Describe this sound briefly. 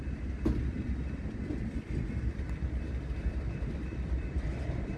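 Freight train's cars rolling past: a steady rumble of steel wheels on rail, with scattered clicks and clanks.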